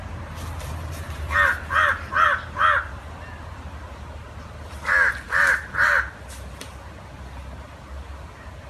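Crow cawing: four harsh caws in quick succession, then a pause of about two seconds and three more.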